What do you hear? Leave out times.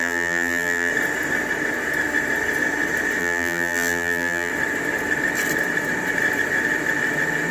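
Metal lathe boring a C45 steel sleeve with an Iscar WNMG insert on a boring bar. The cut gives a steady high-pitched squeal over the lathe's running hum.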